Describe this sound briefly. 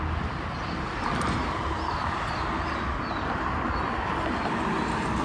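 Steady rumble of a freight train passing behind a pair of GE diesel locomotives, mixed with road traffic going by on the bridge.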